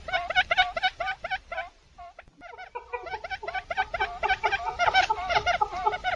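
Quail decoy call: a rapid chattering run of short, repeated pitched notes, several a second. The calls fade out about two seconds in, cut out for a moment, then start again and carry on.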